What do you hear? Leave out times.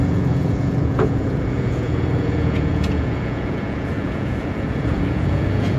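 Intercity coach engine and road noise heard from inside the passenger cabin: a steady low rumble, with the engine note rising and falling several times.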